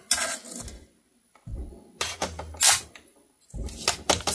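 Scattered handling noises of hands on the laptop and table: soft knocks and rubbing in short bursts, with one sharp click about three seconds in.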